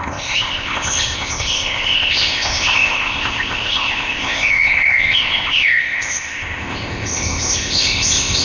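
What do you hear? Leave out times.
Songbirds chirping and singing, with many short, high calls and trills overlapping throughout, over a low steady background rumble.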